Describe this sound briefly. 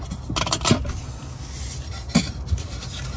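Hands rubbing and scraping fibrous insulation padding against the plastic dash parts and the crossmember, a steady rustling with a dozen or so sharp clicks and knocks scattered through.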